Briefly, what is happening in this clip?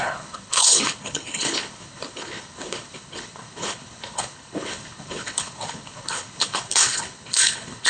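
Crisp fried panipuri (golgappa) shells crunching and crackling as they are cracked open and bitten.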